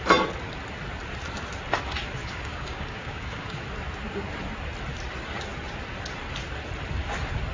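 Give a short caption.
Steady rain on a sheet-metal gazebo roof, with a few light clicks and knocks from a small folding metal stove and its cooking plate being handled.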